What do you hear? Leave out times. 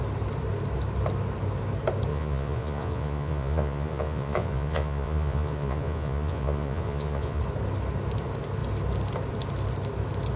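Butter melting and sizzling gently in hot oil in a nonstick pot while a wooden spatula stirs it, with scattered small scrapes and clicks. A steady low hum runs underneath.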